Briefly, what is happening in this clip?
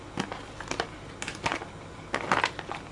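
A metal fork scraping and tapping against thin clear plastic salad containers as toppings are pushed from a plastic tray into the bowl, with scattered clicks and crinkles of the plastic.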